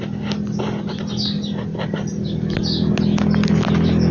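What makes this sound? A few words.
car engine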